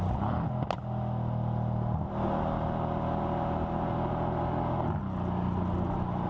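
Exhaust of a 2016 Mercedes-AMG C63 S Coupe's twin-turbo V8 with the AMG Performance Exhaust, heard close at the tailpipes while driving. The engine note shifts a few times, with a single sharp crack about half a second in.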